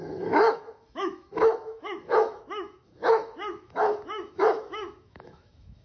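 Rottweiler barking in a quick run of about a dozen short barks, two to three a second, falling quiet near the end.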